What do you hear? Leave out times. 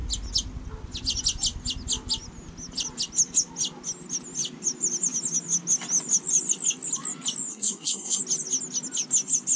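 House finch nestlings begging.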